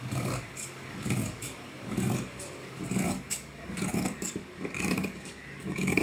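Steel tailoring scissors cutting through cotton dress fabric, one crunching snip roughly every second.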